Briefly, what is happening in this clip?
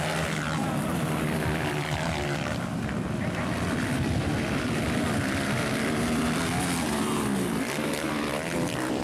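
A pack of motocross dirt bikes racing, many engines revving up and down at once in overlapping, wavering pitches.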